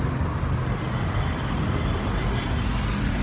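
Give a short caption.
Steady noise of busy road traffic, vehicle engines and tyres running past, with a low rumble underneath.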